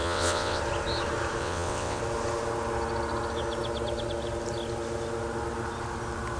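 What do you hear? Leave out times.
Distant paramotor (powered paraglider) engine droning steadily overhead.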